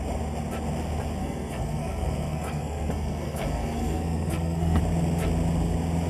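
Yamaha 150 outboard motor running steadily under way, a low drone over the rush of the wake. It grows a little louder about four and a half seconds in, with faint ticks about once a second.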